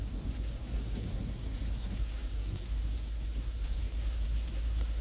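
Heavy rain on a moving car and its tyres hissing through standing water, heard from inside the cabin as a loud, steady wash over a low road rumble.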